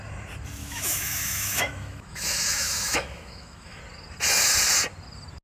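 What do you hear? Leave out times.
Breath blown hard through a hollow squash stem in four short bursts, each coming out as an airy hiss with no horn note: the squash-stem horn fails to sound.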